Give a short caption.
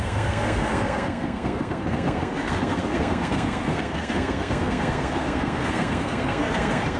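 A freight train hauled by a Bombardier Traxx E186 electric locomotive passes close by. Its long string of loaded container flat wagons rolls past with a steady clickety-clack of wheels over the rail joints.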